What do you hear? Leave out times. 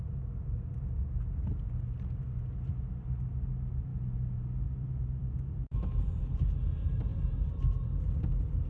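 Four-wheel-drive car driving on a snow-covered road, heard from inside the cabin: a steady low rumble of engine and tyres.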